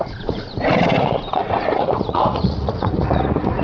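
Hoofbeats of horses being ridden at a walk: an irregular clip-clop of hooves, with a louder burst of sound about a second in.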